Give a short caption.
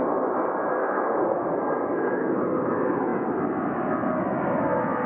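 Twin-engine wide-body jetliner's turbofans at takeoff thrust as it climbs out close overhead: a loud rushing roar that builds.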